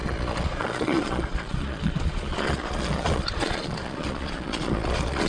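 Mountain bike riding fast down a dirt trail: tyres rolling over packed and loose dirt with a steady low rumble, and irregular knocks and rattles from the bike as it goes over bumps.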